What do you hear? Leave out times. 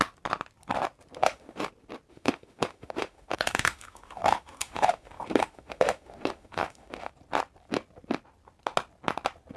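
Crunchy chewing of a bite of chalk bar in the mouth.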